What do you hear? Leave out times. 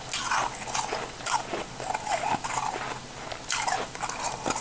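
Ice being bitten and chewed.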